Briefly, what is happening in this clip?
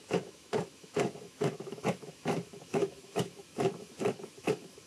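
A wooden stick plunged up and down in a white plastic jar of milky liquid, hand-churning it.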